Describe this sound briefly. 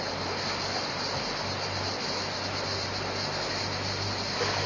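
Steady outdoor riverside ambience: an even hiss with a constant high-pitched band over it and a low hum beneath.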